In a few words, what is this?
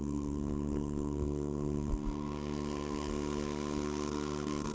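scooter engine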